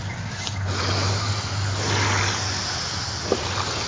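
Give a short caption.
An engine running with a steady low hum.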